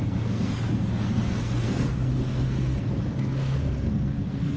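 Small boat's engine running at speed under heavy wind on the microphone and the rush of water. The steady engine hum shifts up a little in pitch about halfway through.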